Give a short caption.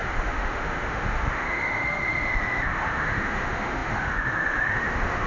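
Steady rushing water-park ambience, with faint distant voices rising and falling over it now and then.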